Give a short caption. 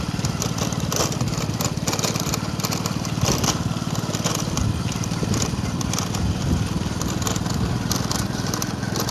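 Motorcycle engine running steadily as the bike is ridden, heard from the bike itself.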